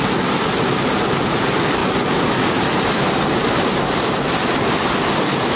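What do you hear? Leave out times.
Torrential rain pouring down in a dense, steady hiss, a summer cloudburst at full strength.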